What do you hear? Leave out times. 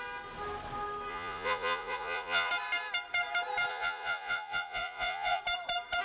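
Many car horns honking at once, overlapping steady blasts from a procession of cars.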